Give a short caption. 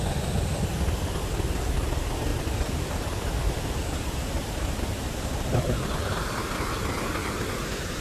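River water pouring over a weir and rushing across rocks.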